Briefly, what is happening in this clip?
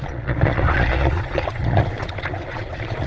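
Wind buffeting the microphone of a board-mounted action camera over the rush and spray of breaking whitewater as a surfer rides waves.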